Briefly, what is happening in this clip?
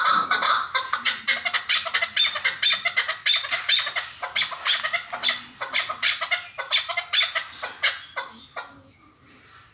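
Male chukar partridge calling from its covered cage.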